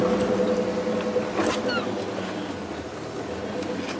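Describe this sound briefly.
Safari vehicle's engine running as it drives slowly along a rough dirt track, with scattered knocks and rattles from the body over the bumps.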